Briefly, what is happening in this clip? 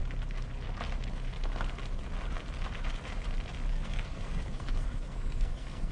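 A car rolling slowly, heard from inside the cabin: low engine and road rumble with a steady crackle of tyres on the pavement.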